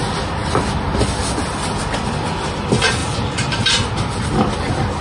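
Soft rustling and brushing of a felt hat being handled and turned over, a few short scuffs over a steady background hum.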